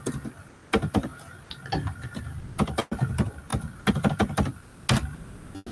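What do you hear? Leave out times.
Computer keyboard being typed on: irregular, uneven keystrokes.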